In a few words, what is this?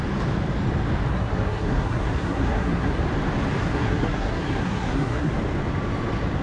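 traffic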